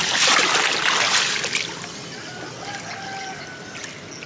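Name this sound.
water splashing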